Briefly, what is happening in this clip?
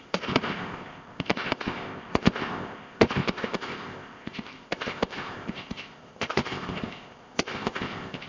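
Fireworks display.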